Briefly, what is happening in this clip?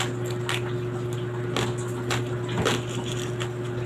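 Close-miked chewing of uncooked white rice with peanut butter.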